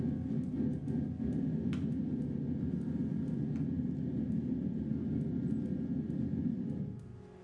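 Loud, steady low rumble with a few faint clicks above it, fading down about seven seconds in.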